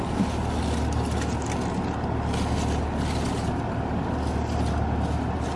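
Steady low background rumble with a faint hiss over it, even in level throughout, with no distinct event standing out.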